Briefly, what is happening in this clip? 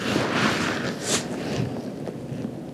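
Gloved hands pressing and rubbing over a cotton hospital gown during deep abdominal palpation.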